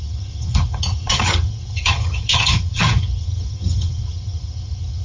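A quick run of sharp clicks and clattering knocks from small hard objects being handled, the loudest about three seconds in.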